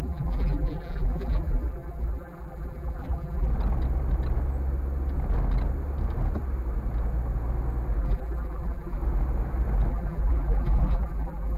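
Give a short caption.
Low steady rumble of a car's engine and tyres heard from inside the cabin while driving, the engine note shifting a little a few times.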